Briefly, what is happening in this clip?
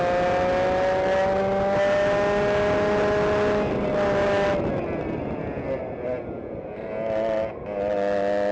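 Onboard racing kart engine at full throttle, its pitch climbing steadily as the kart accelerates along a straight.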